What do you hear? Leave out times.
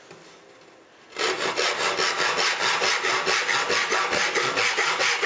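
Hand saw cutting across a wooden board to make the wall of a dado, in steady back-and-forth strokes.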